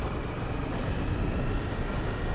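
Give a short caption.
Motorcycle engine running steadily while riding, mixed with wind and road noise on the camera.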